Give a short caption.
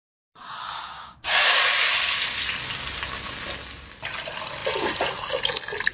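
Garlic, ginger and crayfish sizzling in hot oil in a wok while being stirred. The sizzle is steady.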